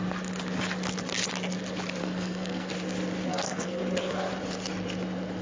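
A few light metallic clicks and a short rattle as the loosely bolted camshaft sprocket of a BMW N47 diesel is handled, over a steady low hum.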